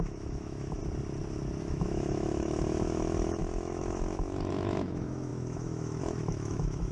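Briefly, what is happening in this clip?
Onboard sound of a trail motorcycle engine riding a dirt track, its pitch stepping up and easing off over and over as the throttle is opened and closed. Clattering from bumps in the track is mixed in.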